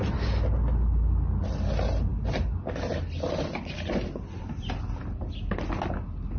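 A dog's head pushing around inside a plastic bag of dry dog food, crinkling and rustling the plastic in irregular bursts.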